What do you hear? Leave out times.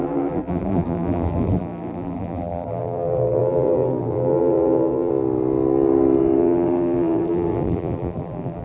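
Dirt bike engine under way on a dirt track, revving up and dropping back again and again as it is ridden through the gears.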